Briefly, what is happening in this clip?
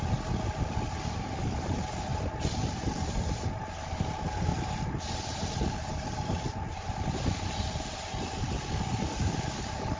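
Belt-driven electric wood lathe starting up.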